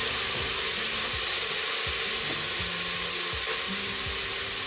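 Chopped peppers sizzling steadily as they fry in coconut oil in an electric pressure cooker's inner pot on its sauté setting. A short tap sounds about three and a half seconds in.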